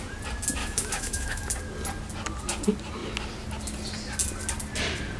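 Small shaggy terrier-type dog whining: a series of thin, high-pitched whines, each short and steady.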